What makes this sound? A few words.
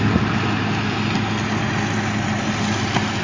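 tractor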